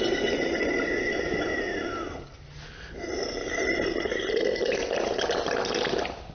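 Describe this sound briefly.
Hydraulic oil and trapped air gurgling and hissing through the log splitter's valve and hoses as the cylinder rod is pulled with the control valve held open.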